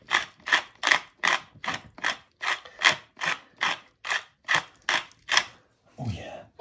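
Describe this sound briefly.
Hand-twisted pepper mill grinding mixed peppercorns.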